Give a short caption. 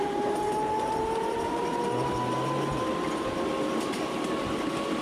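Miniature locomotive running along the track with a steady rattle.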